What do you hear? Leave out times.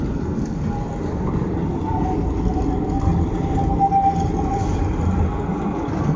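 Frankfurt tram running on its rails.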